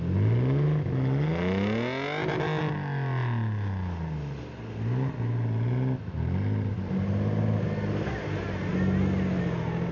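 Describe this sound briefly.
Off-road 4x4 buggy engines revving hard, the pitch rising and falling again and again as the wheels spin through deep mud and water.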